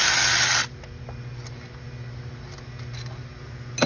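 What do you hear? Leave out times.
Power ratchet spinning out the rocker-arm bolts on a Jeep 4.0 inline-six cylinder head: a string of short hissing bursts.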